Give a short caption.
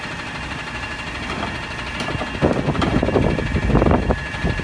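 Natural-gas Autocar ACX garbage truck running at the curb.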